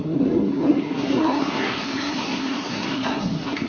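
Toilet flushing, a steady rush of water that goes on for the whole stretch, fullest in the first second or so.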